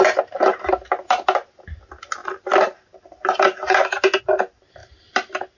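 Hard plastic parts of an AquaClear hang-on-back aquarium filter being handled and fitted together: an irregular series of light clicks and knocks, some with a short hollow ring.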